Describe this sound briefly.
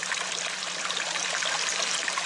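Steady running water, a trickling stream, continuous and unchanging throughout.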